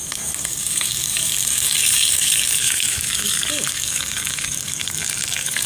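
Curry leaves sizzling in hot oil with mustard seeds in a small tempering ladle, the tadka seasoning for a chutney. A few sharp pops at first, then a steady sizzle that swells about one and a half seconds in and slowly eases.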